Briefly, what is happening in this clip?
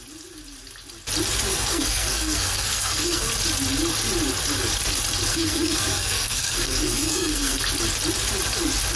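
Batter-coated squid (calamari) pieces deep-frying in hot oil, a steady crackling sizzle.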